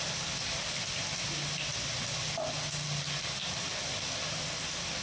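Sliced Thai shallots deep-frying in oil in a wok, a steady sizzle with scattered crackles as a wooden spatula stirs them. One sharper knock a little before halfway.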